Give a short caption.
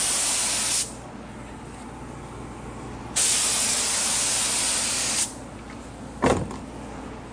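Air spray gun hissing in two long bursts.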